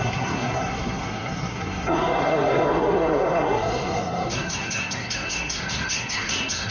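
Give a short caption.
CSX freight locomotive's horn sounding over the rumble of the approaching train.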